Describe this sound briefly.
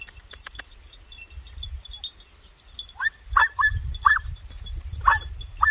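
Podenco puppy yelping while hunting: about eight short, high yelps in a quick run, each falling in pitch, the cry a hound gives on a rabbit's scent.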